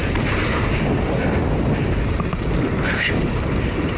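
Wind buffeting the action camera's microphone while riding a mountain bike down a dirt singletrack, with a steady low rumble of tyres and bike over the trail. There is a brief higher rasp about three seconds in.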